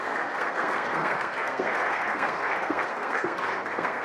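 Audience applauding: a loud, steady round of clapping from many hands.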